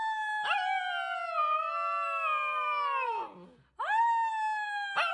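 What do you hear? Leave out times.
A husky-type puppy howling.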